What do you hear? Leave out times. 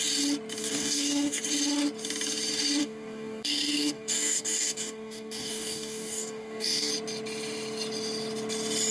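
Electric wood lathe motor humming steadily while a turning chisel cuts and scrapes the spinning wood in short, uneven passes.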